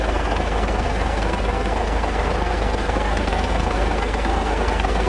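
Steady low rumble of a lorry engine running, with an even background hiss.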